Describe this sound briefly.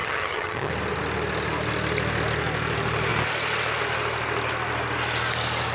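Road traffic: a motor vehicle engine running with a steady low hum, over a broad, even hiss of traffic.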